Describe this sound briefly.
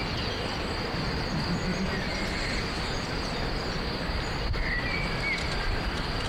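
Steady outdoor background hiss with a few faint, scattered bird chirps.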